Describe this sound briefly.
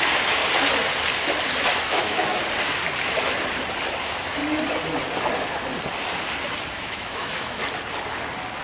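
A polar bear splashing through pool water and hauling out.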